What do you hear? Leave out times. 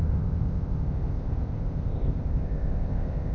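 Diamond DA-40F's four-cylinder Lycoming engine and propeller running steadily at idle just after start-up, heard from inside the cockpit as a loud, even, low rumble.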